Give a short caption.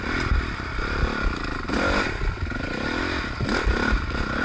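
Honda CRF450R dirt bike's single-cylinder four-stroke engine revving up and down as the throttle is worked on and off, with frequent thumps and rattles from the bike jolting over rough ground.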